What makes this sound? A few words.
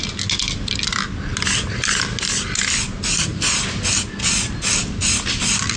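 spray can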